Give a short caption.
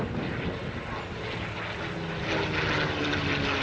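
Single-engine propeller airplane making a low flypast.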